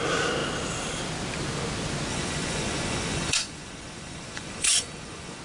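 Two sharp metallic clicks from a Walther PPQ M1 9mm pistol's striker-fired trigger being worked, a little over a second apart, the second one louder.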